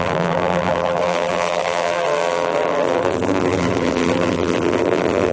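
Propeller-driven aircraft engines at full power in a low, fast pass during a smoke-trailing takeoff, loud, with the engine pitch falling as they go by.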